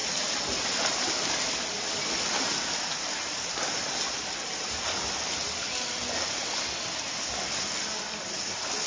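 Steady rushing water noise of a swimmer sprinting close by in a pool, his arm strokes and kick splashing the surface, blended with the echoing wash of the pool.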